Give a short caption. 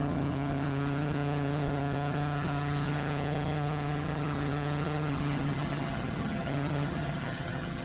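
BMW E36 race car engine at high revs, heard on board while lapping.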